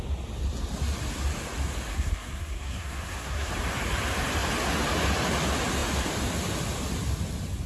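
Wind rumbling on the microphone under the rushing hiss of street traffic, which swells from about two and a half seconds in as a vehicle goes by, peaks midway and fades near the end.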